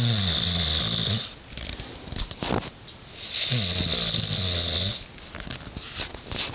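Snoring: two long, rattling snores of about one and a half to two seconds each, with a third starting near the end. Light clicks and rustles fall in the gaps between them.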